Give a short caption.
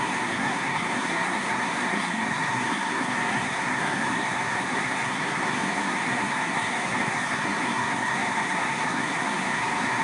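Electric food processor running steadily, its blade grinding thick falafel dough of soaked fava beans, chickpeas and herbs.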